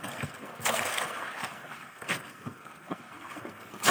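Clear plastic fish-box liner rustling as hands handle it, in irregular bursts with the loudest just before the end, and a single sharp knock about two seconds in.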